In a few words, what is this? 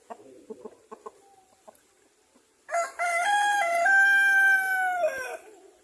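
rooster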